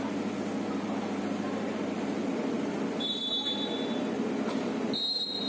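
Two blasts of a referee's whistle: the first about a second long a few seconds in, the second shorter near the end. Both sound over a steady background din.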